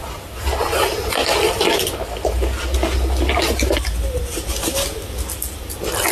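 A red leather Gucci Rajah tote with chain-link shoulder straps being handled and set down on a table: rustling and small clinks of the chains, in two spells, about half a second in and again near the end.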